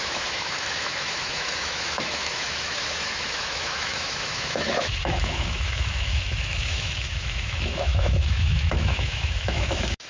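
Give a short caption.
Chicken pieces sizzling as they fry in hot oil in an aluminium pot: a steady hiss, with occasional sharp clinks as the metal ladle stirs and touches the pot.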